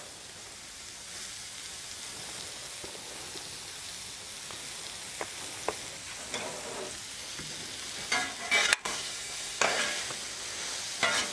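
Zucchini and yellow squash noodles sizzling in butter and olive oil on a hot Blackstone flat-top griddle, a steady high hiss with a few light clicks. In the last few seconds a metal spatula scrapes and stirs the noodles on the steel griddle, louder and rougher over the sizzle.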